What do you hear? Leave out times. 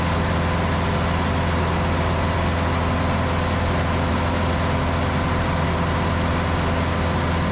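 Cessna 162 Skycatcher's Continental O-200 four-cylinder engine and propeller running steadily in flight, heard inside the cockpit.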